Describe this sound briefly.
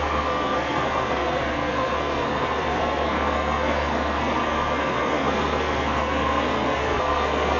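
KiHa 47 diesel railcar rolling slowly into a station platform: a steady diesel engine rumble with wheel and running noise, growing louder as the train draws close and passes.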